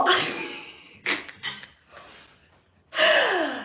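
A woman's breathy, falling exclamation in dismay, a couple of short breathy puffs, then a second falling gasp-like sigh near the end.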